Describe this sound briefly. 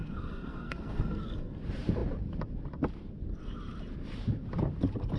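A spinning reel cranked in short bursts against a hooked fish, its gears giving a whirring hum, with water slapping and splashing against a sit-on kayak hull in between.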